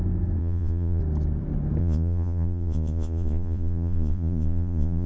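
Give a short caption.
Lamborghini Gallardo's V10 engine running at low speed, heard from inside the cabin.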